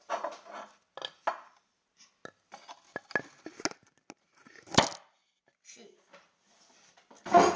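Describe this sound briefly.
Handling noise from a phone being moved and set in place: scattered knocks, taps and rustles against the microphone.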